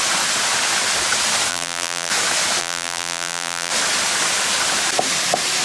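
A stream rushing with a steady hiss. Near the end a stone pestle starts pounding dried chillies in a stone mortar, sharp knocks about three a second.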